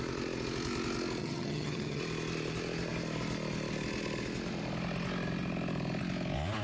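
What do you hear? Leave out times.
Chainsaw cutting through a coconut palm trunk.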